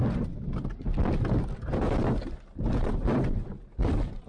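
BMW M4 rolling over after a crash, heard from inside the cabin: a run of loud crashes and crunching of the car body as it strikes the ground, about once a second, going quiet near the end as the car comes to rest.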